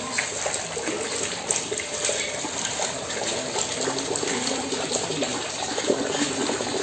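Steady sound of running water, a continuous trickling flow.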